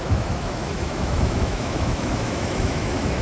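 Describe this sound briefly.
Mountain river rushing and cascading over granite boulders.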